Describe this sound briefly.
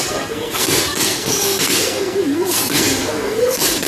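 Boxing gloves landing on a heavy punching bag in quick, irregular combinations.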